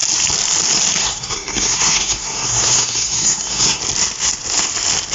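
Thin plastic packaging bag crinkling and rustling as a microphone boom arm is slid out of it by hand, with many small irregular crackles.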